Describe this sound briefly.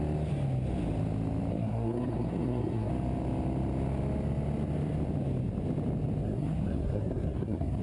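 1968 Triumph Bonneville's 650 cc parallel-twin engine under way, its pitch rising and falling again and again as the bike accelerates and slows.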